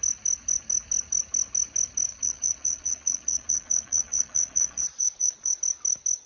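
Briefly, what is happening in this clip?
Insects chirping in a fast, even, high-pitched pulse.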